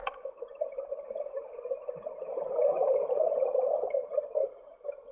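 Muffled underwater sound heard through a camera's waterproof housing: a scuba diver's exhaled bubbles gurgling. The bubbling grows louder for about two seconds in the middle. A couple of sharp clicks come right at the start.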